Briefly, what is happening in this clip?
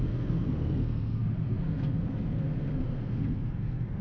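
Snowplough vehicle's engine running steadily, a low drone.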